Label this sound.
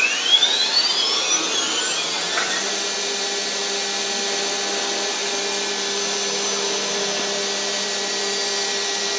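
CNC router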